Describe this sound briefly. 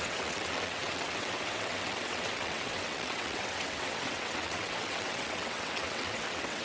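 Heavy rain falling steadily on leaves and a roof: a dense, even hiss of drops with no let-up.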